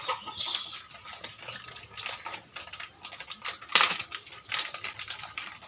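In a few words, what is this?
rooster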